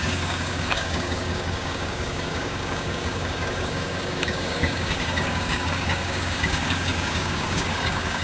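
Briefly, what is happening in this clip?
1929 Ford AA truck's four-cylinder flathead engine idling steadily, with an even low pulse.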